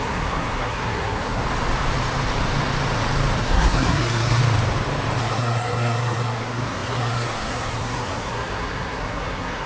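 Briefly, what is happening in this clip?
Road traffic on a city avenue.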